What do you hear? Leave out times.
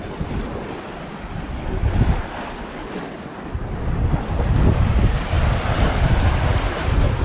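Sea surf washing against shore rocks, with wind buffeting the microphone.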